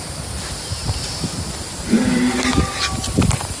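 An animal's call: a single pitched cry about a second long, starting about two seconds in, over low rustling and bumps.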